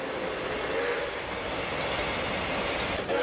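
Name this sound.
steam whistle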